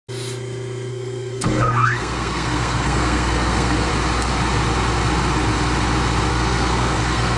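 A milling machine's motor is switched on with a click about one and a half seconds in, spins up with a short rising whine, then runs steadily with a low hum and hiss. A quieter steady hum comes before the switch-on.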